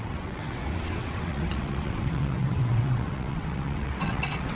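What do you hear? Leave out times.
Steady low background rumble.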